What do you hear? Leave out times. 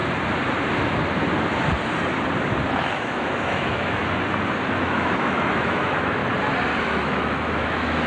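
Steady rushing noise of trams and street traffic.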